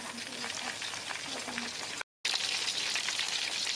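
Hot oil sizzling and crackling as cubes of tofu and fried tofu puffs deep-fry. After a brief break about two seconds in, meatballs fry in bubbling oil, with a slightly louder, denser sizzle.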